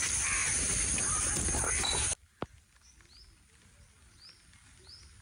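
Outdoor field ambience: a steady high hiss over a low rumble of wind or handling, which cuts off abruptly about two and a half seconds in. After that it is near quiet, with a few faint, short bird chirps.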